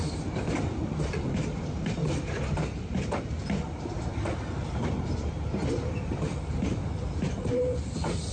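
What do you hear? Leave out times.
Vietnam Railways passenger coaches rolling past on the track, their wheels clacking irregularly over rail joints.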